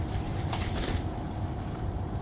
Binckhorst Den Haag, Netherlands - Chickens & Pigeons
Wild chickens live in the industrial area of the Binckhorst, Den Haag. Here they hang out on the street with some pigeons.
Zoom HnN Spatial Audio (Binaural decode)